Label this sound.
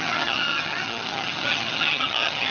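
truck engine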